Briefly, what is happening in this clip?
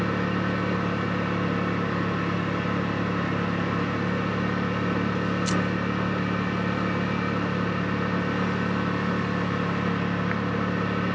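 Side-by-side UTV engine running steadily at a constant cruising pace.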